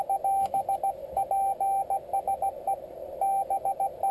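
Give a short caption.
Morse code on a Yaesu FT-817D transceiver's speaker.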